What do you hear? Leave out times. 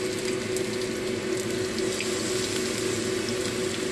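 Battered banana pieces frying in hot oil in a pan: a steady sizzle with scattered small crackles, over a steady low hum.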